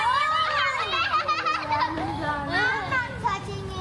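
Several young children talking and calling out over each other, their high voices overlapping.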